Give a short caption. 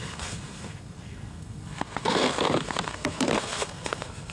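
Rustling, crackling handling noise in two spells.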